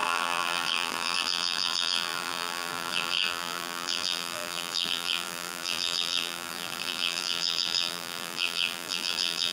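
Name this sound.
bird calls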